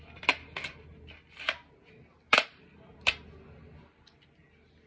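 Sharp clicks and clacks of a MAC 30T being handled, about five of them over the first three and a half seconds, as parts are fitted onto the gun.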